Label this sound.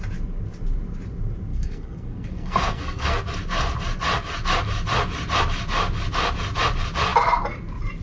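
grater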